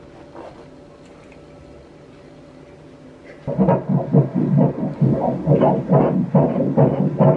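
Fetal heartbeat picked up by an ultrasound Doppler during a pregnancy scan and played through the machine's speaker: a fast, even pulsing beat, a little over two beats a second. It starts about three and a half seconds in, after quiet room tone.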